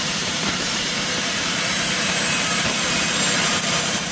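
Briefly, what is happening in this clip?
Air-driven Tesla turbine and three-phase generator spinning at very high speed: a shrill whine over the hiss of compressed air, its pitch sliding slowly down as the turbine slows under the electrical load.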